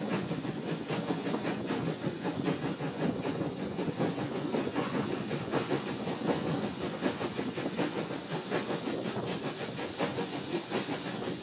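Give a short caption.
Steam locomotive hauling a train, heard from an open carriage window just behind it: a steady hiss of steam mixed with the rumble and rattle of the train running on the rails.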